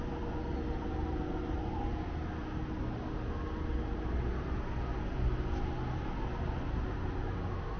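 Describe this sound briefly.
Outdoor street ambience.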